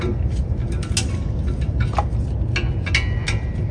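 Irregular metallic clicks and ticks from a hand ratchet and socket working the brake caliper bracket bolts, which are on tight. The sharpest click comes about a second in.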